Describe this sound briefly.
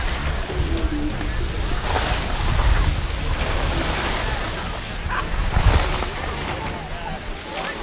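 Skis swishing and scraping through soft, lumpy mogul snow, with wind buffeting the microphone in a low rumble that rises and falls.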